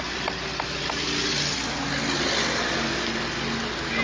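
Hammer tapping on a concrete bridge deck with sharp, quick taps, about three a second, which stop after about a second; the deck is being sounded for hollow, delaminated areas that need removal. A steady rushing noise follows.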